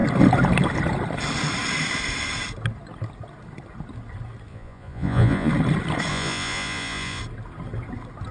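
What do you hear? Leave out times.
Scuba diver breathing through a regulator.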